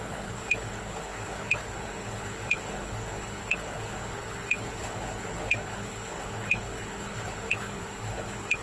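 Metronome clicking at 60 bpm, one sharp click a second, setting in at the start after a stretch without clicks, over the steady hum and low rumble of a top-loading washing machine running.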